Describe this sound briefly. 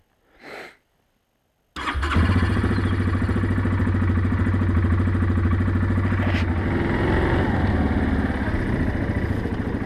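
Yamaha Grizzly 700 ATV's single-cylinder engine running steadily as the machine rides along a snowy trail.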